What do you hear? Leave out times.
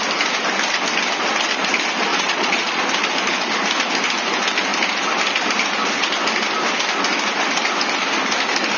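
Several power looms weaving at once, their rapid strokes blending into a dense, steady mechanical clatter.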